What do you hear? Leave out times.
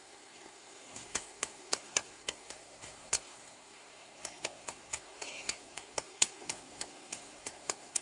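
A long blade swung by hand, chopping through tall grass and weeds.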